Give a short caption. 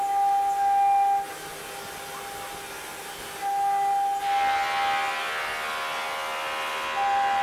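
CNC router spindle whining steadily at a high, single pitch while its bit carves a relief into a wooden panel.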